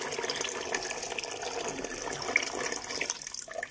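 Water pouring in a steady stream into a large metal pot of broken carob pods, splashing onto the pods, about a liter and a half in all. The stream thins out near the end into a few drips.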